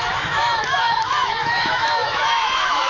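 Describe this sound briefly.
A crowd of children shouting and shrieking together, a continuous loud mass of overlapping young voices.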